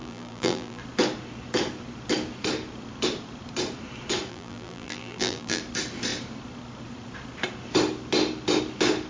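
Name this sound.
hammer on anvil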